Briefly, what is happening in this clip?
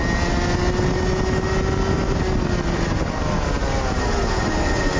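Rotax Max 125 cc two-stroke kart engine heard onboard at racing speed, its revs climbing and dropping several times.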